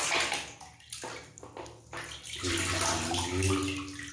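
Water splashing and sloshing in a plastic basin as a hand scrubs a toy under the soapy surface; the splashing dies down about a second in, then picks up again.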